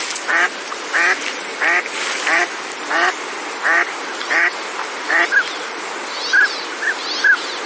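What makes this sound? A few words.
duck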